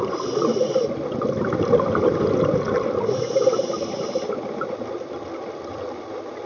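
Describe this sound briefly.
Underwater scuba breathing.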